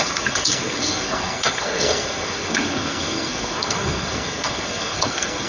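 Irregular clicking of computer keys, about a dozen clicks bunched near the start and then scattered, over a low steady hiss.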